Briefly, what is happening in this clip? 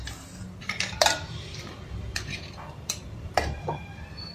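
A metal spoon clinks and knocks against stainless steel pots while blended pomegranate pulp is scooped and stirred.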